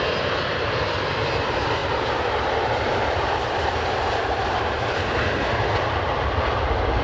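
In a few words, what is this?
jet airliner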